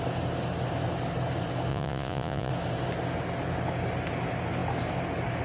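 A steady machine-like hum under an even hiss, unchanging throughout.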